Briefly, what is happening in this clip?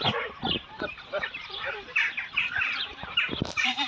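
Goats bleating.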